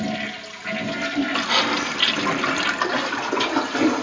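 Toilet flushing: a steady rush of water.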